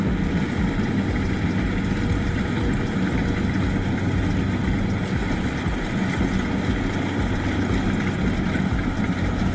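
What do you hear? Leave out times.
Kubota DC70 combine harvester's diesel engine and machinery running steadily while it cuts rice, a loud, even mechanical drone with a low engine hum and no let-up.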